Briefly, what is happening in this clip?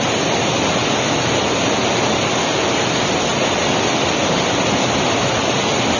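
Shallow mountain stream rushing over rocky rapids: a steady, even rush of water.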